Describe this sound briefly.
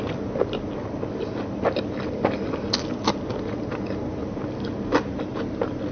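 Close-miked eating of rice and mutton curry by hand: chewing and wet mouth sounds, fingers mixing and squishing rice, with scattered crunchy bites and clicks.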